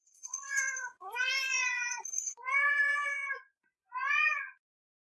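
Domestic cat meowing four times, drawn-out calls of about a second each that rise and fall slightly in pitch, the last one shorter.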